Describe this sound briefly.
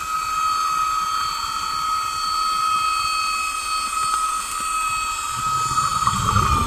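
Steady high-pitched whine made of several held tones over a hiss, heard underwater, growing slightly louder.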